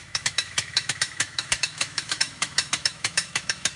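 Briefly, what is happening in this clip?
Two flat steel spatulas chopping kothu parotta on a hot griddle: rapid, rhythmic metal clanging over sizzling.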